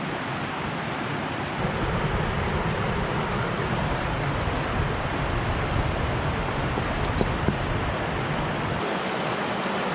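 Shallow, rocky river rushing over small rapids around stepping stones: a steady, even rush of water.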